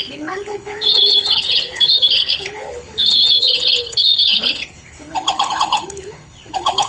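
A battery-powered toy bird in a plastic cage chirping, playing the same warbling tweet phrase twice in a row, then shorter chirps in the second half.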